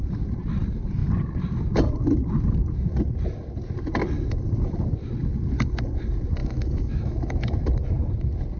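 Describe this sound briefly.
A cyclocross bike ridden over rough ground: wind rushing over the microphone as a steady low rumble, with frequent sharp clicks and rattles from the bike.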